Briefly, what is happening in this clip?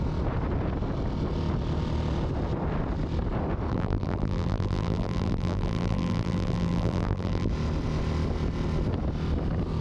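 Mercury F3.5 single-cylinder four-stroke outboard motor running at a steady speed.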